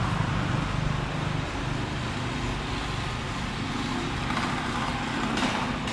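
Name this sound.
vehicle engine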